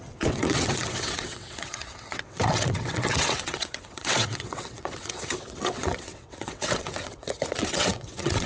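Hands rummaging through a plastic tub of computer scrap: hard drives, circuit boards and cables knocking against each other and the tub, with plastic bags crinkling. Irregular clacks and rustles, the sharpest knocks at about a half, two and a half and four and a half seconds in.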